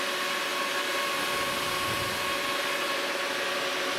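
Antminer D3 ASIC miner's cooling fans running: a steady, loud, vacuum-cleaner-like rush of air with a constant whine of several steady tones on top. The machine is in its quiet mode.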